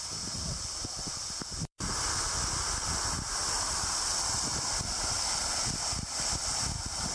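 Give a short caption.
Steady rushing and splashing of a small waterfall pouring off a rock ledge into a lake pool.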